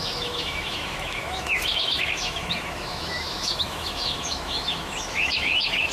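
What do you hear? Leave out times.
Wild songbirds singing and chirping, with short repeated phrases and fast trills coming again and again, over a steady low rumble.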